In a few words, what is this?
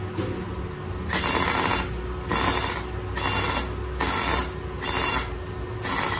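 MIG welder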